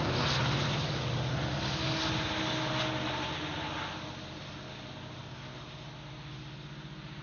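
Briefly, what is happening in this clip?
Diesel locomotive engines of a Norfolk Southern freight train running with a steady drone.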